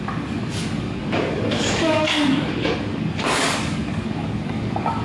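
Kitchen handling sounds while pumpkin puree is measured out: scattered light knocks and scrapes of utensils and containers, with one louder, brief sliding scrape a little under three and a half seconds in.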